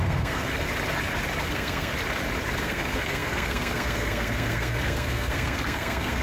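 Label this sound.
ambient noise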